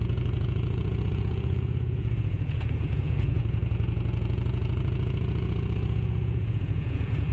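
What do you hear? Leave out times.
1991 Harley-Davidson Electra Glide sidecar rig's 1340 cc Evolution V-twin running at road speed through an aftermarket fish-tail silencer.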